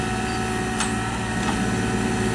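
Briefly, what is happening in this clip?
Kubota U-30 mini excavator's diesel engine running steadily while the boom, arm and bucket are worked, with a whine that comes and goes as the controls are moved.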